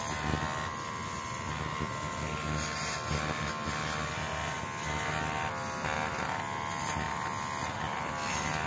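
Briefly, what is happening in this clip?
Baorun P2 electric pet clipper running with a steady, quiet buzz as it shaves a Yorkshire terrier's coat.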